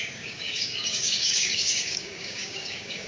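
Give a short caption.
Birds chirping and calling in repeated bursts.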